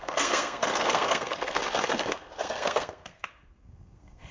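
Ice cubes poured into a metal pie pan, clattering as a dense rattle of many small knocks for about three seconds, then dying away to a few scattered clinks.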